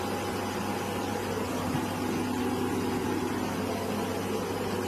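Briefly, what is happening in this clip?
A helicopter's engines running steadily close by and inside the cabin: a loud, even drone with a low hum.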